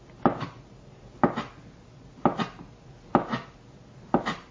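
Chef's knife slicing a peeled potato on a plastic cutting board: a sharp knock of the blade hitting the board about once a second, five strokes in all.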